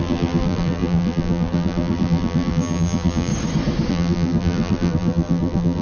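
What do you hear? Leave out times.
Sapporo streetcar running between stops, heard from inside the car: a loud, steady rumble of wheels on rails and the running motors.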